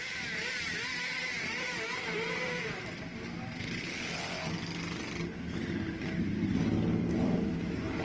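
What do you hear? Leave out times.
Motorcycles riding past one after another at parade pace, their engine notes rising and falling as each one goes by.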